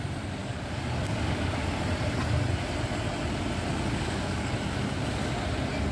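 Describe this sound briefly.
Road traffic with trucks and motorbikes driving past: steady engine and tyre noise, strongest at the low end.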